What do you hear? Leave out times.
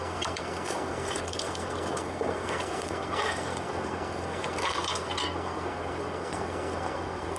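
A few scattered metallic clicks and knocks.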